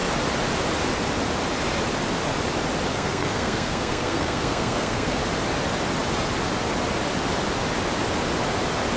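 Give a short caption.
Steady, even hiss of background noise with no distinct events, the recording's noise floor and open-air ambience, with a faint high steady whine.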